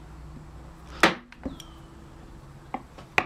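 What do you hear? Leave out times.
A carving gouge driven into a wooden board by blows of a wooden mallet.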